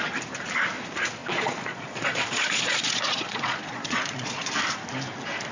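A dog breathing in short, irregular puffs as it swims.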